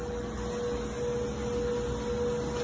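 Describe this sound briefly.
A corn flakes hot air roasting machine running: a steady mechanical drone with a constant mid-pitched hum, as the roasted flakes feed out along the discharge tray.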